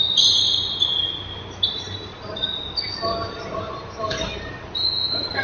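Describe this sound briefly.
Basketball game in a large, echoing gym: sneakers squeak again and again on the hardwood court, with a ball bouncing now and then and faint players' voices in the distance.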